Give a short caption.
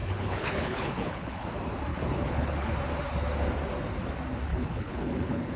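Wind buffeting the microphone.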